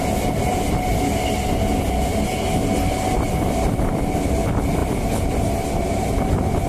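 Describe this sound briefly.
Electric multiple unit suburban train running at full speed, heard from its open doorway: a loud steady rumble of wheels on rails under a steady high whine from the electric traction motors, with a few faint clicks from the track.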